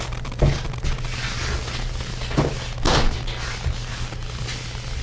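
Three household thuds, the loudest a heavy thunk about three seconds in, over a steady low hum.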